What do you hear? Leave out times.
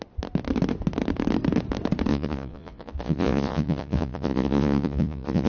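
Big fireworks display.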